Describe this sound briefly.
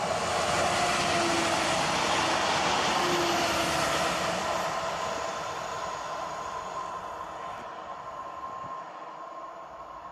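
Newag Impuls 2 (36WEd) electric multiple unit passing.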